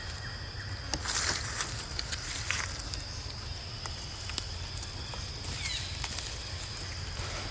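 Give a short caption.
Outdoor ambience: a steady high-pitched insect drone over a low rumble, with scattered short rustles and clicks.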